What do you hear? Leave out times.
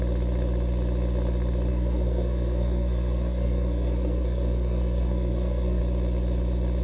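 2005 Honda S2000's four-cylinder engine cold-started through an Invidia Q300 dual exhaust with a 70 mm Berk test pipe.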